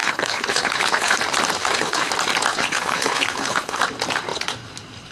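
Crowd applauding: dense clapping that thins out and fades over the last second or so.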